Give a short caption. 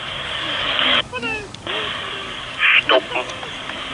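Two-way radio receiving.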